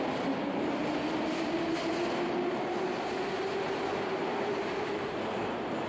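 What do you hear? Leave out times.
Metro train running and accelerating, with a loud rumble and a motor whine that rises slowly in pitch.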